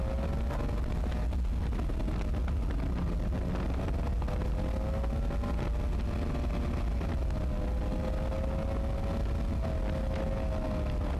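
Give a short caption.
Subaru EJ22 flat-four engine in a VW Type 2 bus, heard from inside the cab while driving, its note rising and falling with the revs over a heavy low rumble.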